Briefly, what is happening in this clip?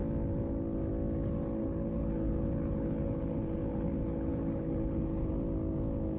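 Kawasaki KFX700 ATV's V-twin engine running hard under the rider.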